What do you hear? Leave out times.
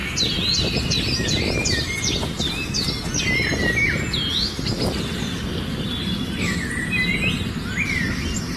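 Small birds chirping and whistling many quick calls, over a low rush of water stirred by people wading.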